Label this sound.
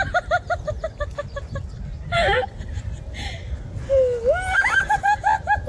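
bird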